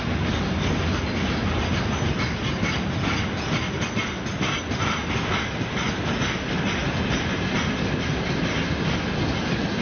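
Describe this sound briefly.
Freight train wagons (tank cars, open gondolas and container flats) rolling steadily past close by: a continuous rumble with the wheels clacking over the rail joints.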